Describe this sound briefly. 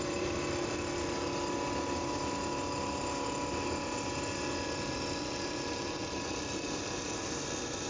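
CNC wood-turning lathe cutting a spinning wooden blank.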